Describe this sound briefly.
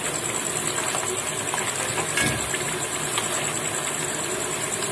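Rice flour chips deep-frying in a kadai of hot oil: a faint, steady sizzle and bubbling.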